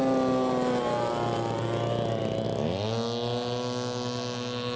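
Engine of a giant-scale radio-controlled Fokker D.VII model biplane in flight, its pitch sagging slightly during a low pass, then rising sharply about two and a half seconds in as the throttle is opened, and holding steady at the higher pitch as the plane climbs away.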